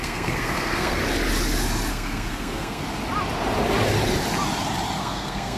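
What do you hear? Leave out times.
Road traffic passing close by.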